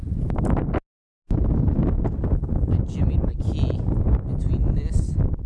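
Wind buffeting the camera microphone as a loud, uneven rumble, cut by a brief dead-silent gap about a second in.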